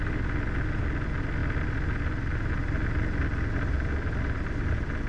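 Robinson R22 helicopter's engine and main rotor running steadily, heard from inside the cockpit while the helicopter hover-taxis forward.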